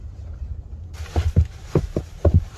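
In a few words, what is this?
stones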